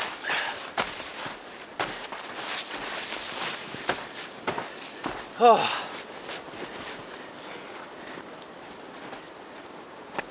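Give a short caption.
Crunching and scraping of packed snow and rustling tent fabric as snow is dug away by hand to free buried tent stakes, with several short wordless vocal sounds of effort.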